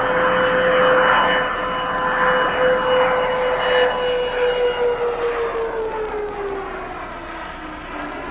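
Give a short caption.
Jet aircraft passing overhead.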